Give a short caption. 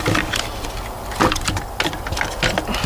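Small split pieces of cedar knocking and clattering together as they are picked up and moved by hand. It is a string of short, sharp wooden knocks.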